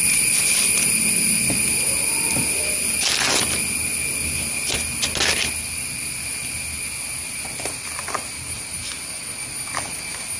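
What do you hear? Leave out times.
Scattered sharp clicks and crackles as a ripe seed cucumber is sliced with a knife and pried open by hand on a plastic sheet.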